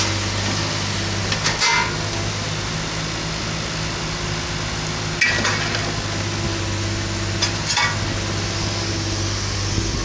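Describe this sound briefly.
Cat 303.5 mini excavator's diesel engine running steadily while the boom and house are worked hydraulically.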